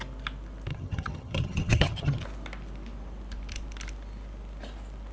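Keystrokes on a Keywalker IFD68 Pro mechanical keyboard fitted with Porcelain Blue switches: scattered single key clacks, and a louder quick run of several deeper-sounding presses about one and a half seconds in.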